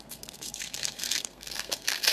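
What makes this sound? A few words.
card pack wrapper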